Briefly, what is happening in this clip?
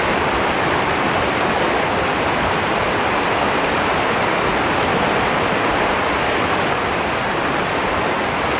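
River water rushing over a small rocky cascade right beside the microphone: a loud, steady, even rush with no breaks.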